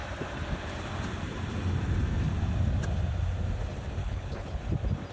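Jeep Wrangler EcoDiesel's turbodiesel V6 running as it drives past, its low rumble swelling about two seconds in and easing off as it moves away. A short knock near the end.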